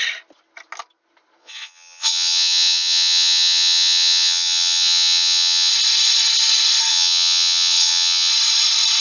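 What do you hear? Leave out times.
Metal lathe spinning a workpiece while drilling and turning it: a loud, steady, high-pitched machine noise with a constant whine under it. It cuts off abruptly a few times.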